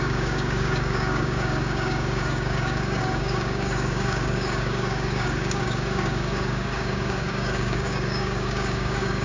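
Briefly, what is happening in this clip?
Tractor engine running steadily at a constant pitch while pulling a bed-forming, plastic-mulch-laying planter across the field, with a steady rhythmic clatter from the implement.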